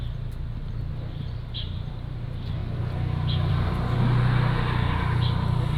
中正公園, Beigan Township - in the Park
in the Park, Birdsong In the distance the sound of playing basketball
馬祖列島 (Lienchiang), 福建省 (Fujian), Mainland - Taiwan Border, 13 October 2014, 17:23